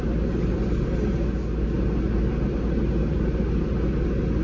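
Steady low rumble and hiss inside a car's cabin: the idling engine and the air-conditioning blower running.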